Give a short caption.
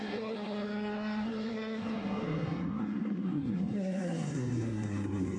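Racing car engines running hard on a circuit, several at once, their notes climbing in steps as they rev up through the gears.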